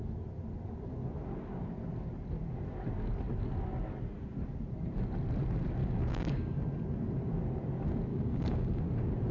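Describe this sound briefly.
Inside the cabin of a 2015 Subaru WRX STI driven hard over a rough dirt track.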